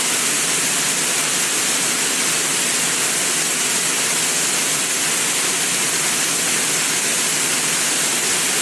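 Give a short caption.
Steady rush of water pouring over Brooks Falls, a low, wide river waterfall.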